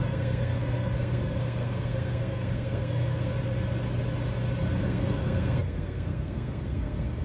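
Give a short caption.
Gas-fired glory hole (glassblowing reheating furnace) running: a steady burner and blower noise with a low hum and a thin high whine.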